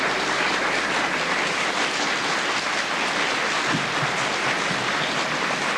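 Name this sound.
audience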